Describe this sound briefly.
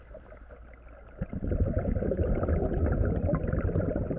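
Scuba breathing heard underwater.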